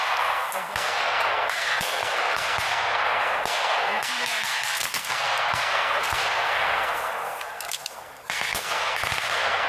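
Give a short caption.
Blank gunfire from a Bren light machine gun and other guns around it: sharp, irregular shots, some in quick runs, over a steady hiss.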